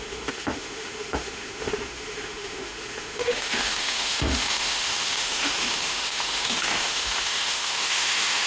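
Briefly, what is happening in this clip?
Skin-on chicken thighs sizzling in hot oil in a nonstick frying pan, with clicks of tongs moving the pieces. Before the frying starts there are a few quiet knife cuts through green pepper on a cutting board. The sizzle ends with a sharp knock and drops to a quieter background.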